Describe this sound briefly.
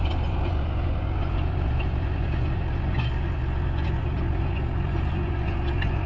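Mahindra 415 DI tractor's diesel engine running steadily at an even speed.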